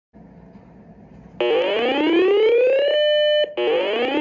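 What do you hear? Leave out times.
Uniden Bearcat BC370CRS scanner sounding its alert.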